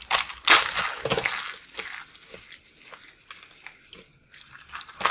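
Dry soap crunching and crackling as a starch-coated heart of rolled soap roses is snapped and crumbled by hand. It is loudest about half a second in, then comes in smaller crunches, with another loud burst near the end.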